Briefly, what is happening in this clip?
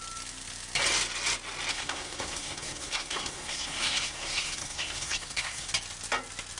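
Narrow-gauge steam locomotive cab at the firebox: a steady hiss and crackle, broken by frequent sharp metal clanks and knocks as the fire is banked with coal and water for the night.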